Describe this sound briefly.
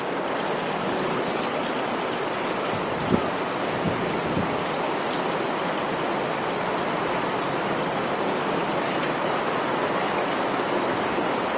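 Steady, even rushing background noise with no bird calls.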